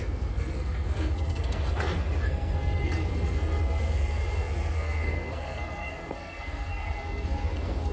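Norfolk Southern diesel locomotives moving past at close range: a deep, steady engine rumble with a faint thin squeal from the wheels, and a few metallic clanks about one and a half and two and a half seconds in.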